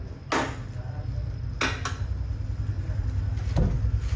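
A metal utensil knocking against a cooking pot twice as pasta is stirred, with a fainter knock near the end, over a steady low hum.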